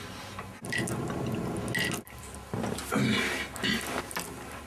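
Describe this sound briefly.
A fork clinking and scraping on a dinner plate, a handful of sharp clinks with a short ring, amid eating and chewing noises.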